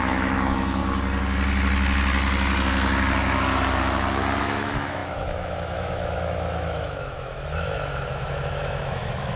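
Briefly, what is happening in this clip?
Paramotor engine idling behind its propeller, its pitch rising slowly and later dropping back as the throttle changes.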